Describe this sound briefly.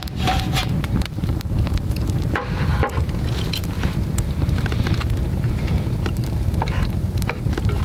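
Fresh wasabi root being rubbed on a metal grater in a stainless bowl, a scratchy rasping.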